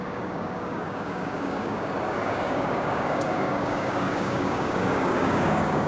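A large truck passing close by on a street, its engine and tyre noise building steadily, loudest in the second half.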